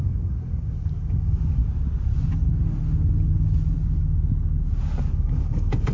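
Car on the move: a steady low rumble of engine and road noise, with wind noise. Near the end comes a quick run of several sharp clicks.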